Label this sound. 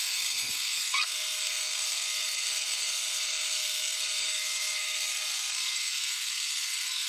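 milling machine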